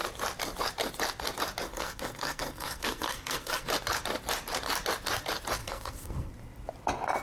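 Wooden pepper mill being twisted to grind black pepper, a fast, even run of grinding clicks that stops about five and a half seconds in, with a brief knock near the end.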